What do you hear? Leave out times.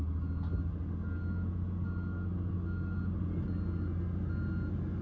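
Komatsu D85EX bulldozer's diesel engine working under load, its note shifting several times as the load changes.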